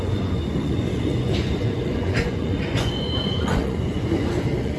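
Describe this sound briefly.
Freight train wagons rolling past at close range: a steady rumble of steel wheels on rail with scattered sharp clicks.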